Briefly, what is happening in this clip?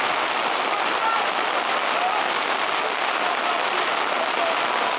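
Heavy rain pouring steadily onto wet pavement and puddles.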